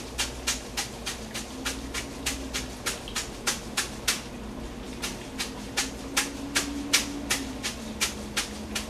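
Hand-operated garlic chopper mincing garlic: a run of sharp clicks, about three a second, uneven in loudness.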